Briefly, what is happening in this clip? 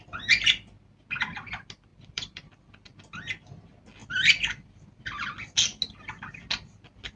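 Budgerigars chirping and chattering in an irregular run of short calls, some sharper and louder than the rest.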